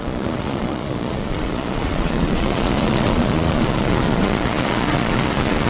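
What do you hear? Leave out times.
Water rushing and splashing past the bow of a J35 sailboat under sail, with wind on the microphone.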